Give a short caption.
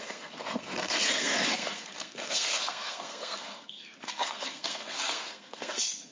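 Painted canvas being ripped by hand.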